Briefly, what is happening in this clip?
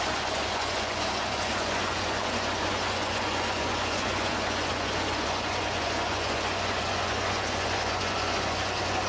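Engine-driven machinery running steadily with loud mechanical noise.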